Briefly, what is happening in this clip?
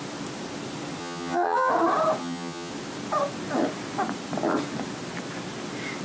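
Chihuahua 'talking'.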